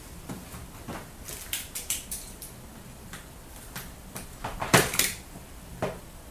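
Hands handling a sealed cardboard box of hockey cards: scattered light taps and clicks, with a louder knock about five seconds in and another about a second later as the box is set down and picked up.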